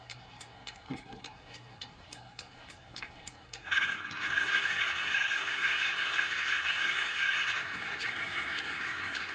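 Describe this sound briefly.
Metal lathe running with a steady hum and a fast, regular ticking.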